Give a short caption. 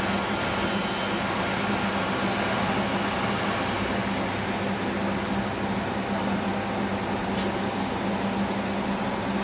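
Octagonal-drum honeycomb paper machine running: a steady mechanical hum with a constant low drone.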